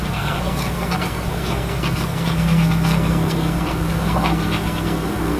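Quick, irregular scratching strokes of a Pigma Micron felt-tip pen on paper as it fills in solid black shading, over a steady low hum.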